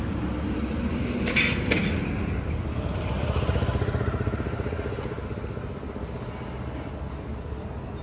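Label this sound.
street traffic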